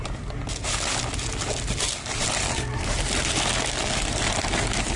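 Plastic courier bag crinkling and rustling in irregular crackles as it is handled.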